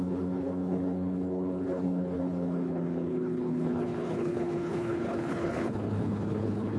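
Turboprop engine and propeller running, heard from inside the cabin as a loud, steady drone made of several stacked tones. The tones sink slowly in pitch, then switch abruptly to a different set about five and a half seconds in.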